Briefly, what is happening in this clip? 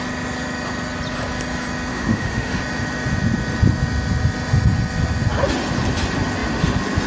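Continuous full-automatic horizontal baler line running with its cardboard feed conveyor: a steady machine hum with a few held tones.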